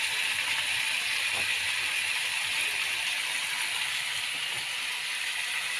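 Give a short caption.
Raw chicken pieces sizzling in hot oil with garlic and onion in a wok, while a metal spatula scrapes and clinks against the pan.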